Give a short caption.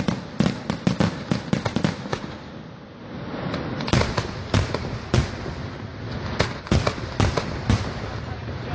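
Aerial fireworks display.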